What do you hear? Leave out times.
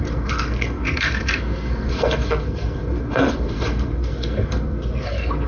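Batter-making sounds at a glass mixing bowl.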